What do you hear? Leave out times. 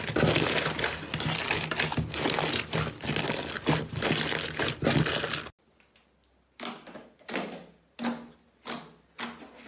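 Blue slime with white fluffy bits being squeezed and kneaded by hand, giving a dense, continuous crackling and crinkling.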